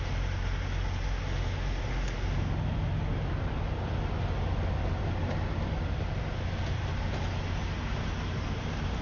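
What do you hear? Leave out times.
Semi-truck driving, heard from inside the cab.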